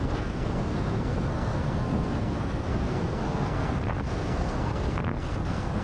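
Steady, loud wind rushing over a skier's point-of-view camera microphone during a fast descent, mixed with the hiss of skis running over snow.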